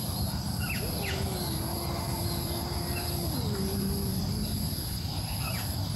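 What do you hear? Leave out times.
A domestic cat's territorial yowl at another cat.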